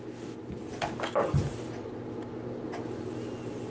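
A clothes iron being handled and set down onto a paper towel over a silicone baking mat: a few light knocks and a paper rustle about a second in, ending in a soft thud, over a faint steady hum.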